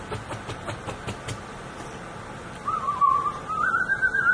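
A run of soft clicks, about five a second, for the first second and a half. Then, near the end, a person whistling one wavering note that slowly rises in pitch.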